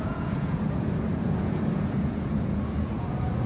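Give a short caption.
Steady low background rumble.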